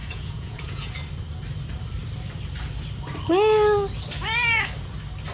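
Domestic cat meowing twice about a second apart, each meow rising and then holding or falling: a hungry cat asking for food.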